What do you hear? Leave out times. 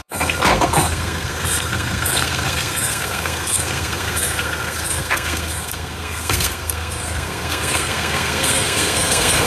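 A motor vehicle's engine running steadily with a low rumble.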